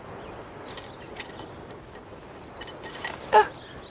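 Light metallic clinks and rattles of scrap metal being rummaged through in a junk heap. A short run of rapid high ticks comes in the middle, and a brief pitched animal-like vocal sound comes near the end.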